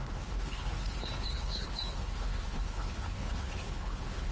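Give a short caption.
Muscovy ducklings peeping in short, faint, high chirps.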